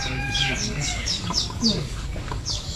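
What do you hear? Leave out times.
Chickens clucking, with small birds chirping in many quick falling notes.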